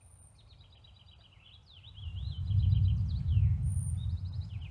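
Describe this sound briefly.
Songbirds chirping and trilling.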